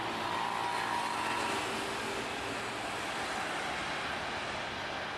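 Jet airliner engines running, loudest about half a second in and then slowly easing off as the aircraft passes.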